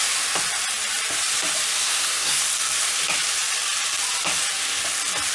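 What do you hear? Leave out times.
Chopped mushrooms and masala sizzling in a nonstick wok while being stirred with a wooden spatula: a steady frying hiss with a few light knocks and scrapes of the spatula against the pan.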